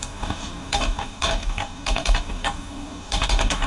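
Computer keyboard keys clicking in two short clusters, about a second in and again near the end, as a block of code is copied and pasted several times, over a steady low hum.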